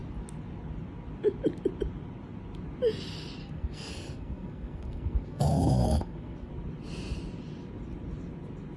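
Bulldog puppy breathing noisily through its short, pushed-in nose in short puffs, with one loud puff a little before the middle. About a second in there are a few quick clicks with a small squeak.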